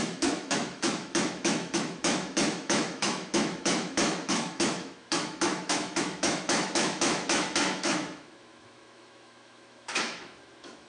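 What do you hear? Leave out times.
Chipping hammer knocking the slag off a fresh stick-weld bead.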